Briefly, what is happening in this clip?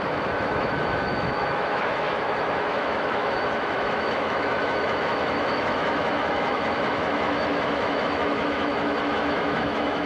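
Diesel freight locomotives, a Conrail EMD road switcher leading a Norfolk & Western GP35, rolling slowly past with a steady engine rumble and wheel noise and a couple of sharp clicks.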